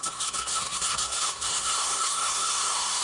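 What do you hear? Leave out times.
Espresso machine hissing from its hot-water wand as the valve is opened.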